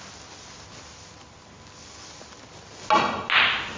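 Snooker shot: faint room tone, then about three seconds in the cue tip clicks against the cue ball, and a fraction of a second later the cue ball cracks into the red on a half-ball contact, with a short ring.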